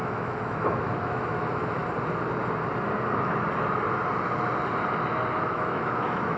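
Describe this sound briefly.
Diesel machinery on a river dredging barge running steadily in the distance, most likely the hydraulic excavator's engine, with a thin steady whine over the low rumble.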